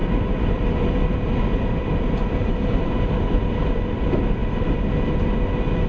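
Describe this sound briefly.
High-speed catamaran ferry under way, heard from the open deck: a steady machinery drone with a constant hum in it, over a heavy rushing of wind and water.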